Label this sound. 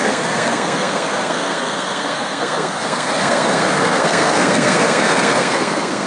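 surf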